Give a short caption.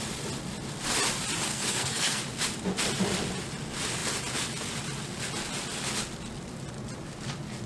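Thin plastic bags crinkling and rustling in irregular bursts as sliced pork is bagged by gloved hands.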